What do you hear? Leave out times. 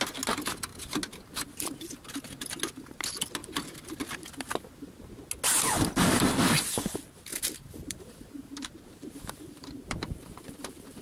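Scattered clicks and clinks of metal and plastic parts being handled around a metal pail.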